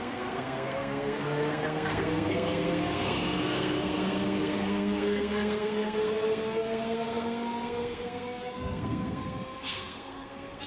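Electric multiple unit local train pulling out of a station: its traction motors whine in several tones that rise steadily in pitch as it accelerates, over the rumble of the wheels on the rails. The sound falls away about nine and a half seconds in as the train moves off.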